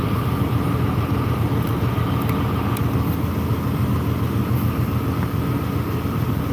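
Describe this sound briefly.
Semi truck's diesel engine idling steadily, heard from inside the cab as a low rumble.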